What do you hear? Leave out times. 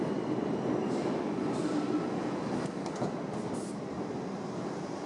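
R62A subway train pulling into the station along the platform: a steady rumble of wheels on rails that eases as it slows.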